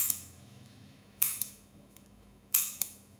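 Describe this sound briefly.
Sharp plastic clicks from handling stationery.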